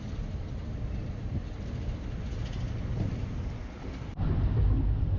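Low, steady rumble of traffic crossing the bridge overhead, heard from below among its pilings. About four seconds in it jumps abruptly louder.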